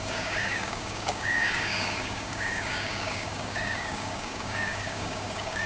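Black-winged stilts calling: short, repeated calls at a steady pitch, roughly one a second, with one louder, sharper call near the end. A single click about a second in.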